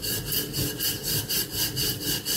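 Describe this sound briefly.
Wooden rolling pin rolled back and forth over stuffed paratha dough on a wooden board.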